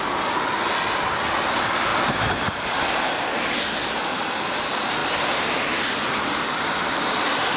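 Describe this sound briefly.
Steady hiss of cars passing on a wet road, tyre spray swelling and fading as each goes by, with rain falling.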